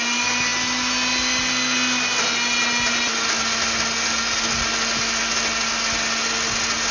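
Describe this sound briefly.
Electric mixer-grinder with a steel jar blending spinach hummus.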